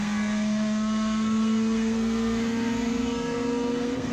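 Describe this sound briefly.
Peugeot 405 STi race car's four-cylinder engine at full throttle, heard inside the cabin.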